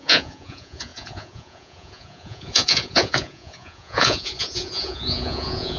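Sharp clicks and knocks of hands handling a CRT TV's chassis board and its wiring on a workbench, loudest about two and a half and four seconds in. A low steady rumble comes up near the end.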